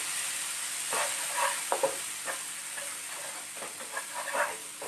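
A slotted spatula stirring and scraping thick sambar masala paste around a nonstick frying pan, the paste sizzling in hot coconut oil under a steady hiss. Short, irregular scrapes, several a second, come as the masala is fried down with tamarind water.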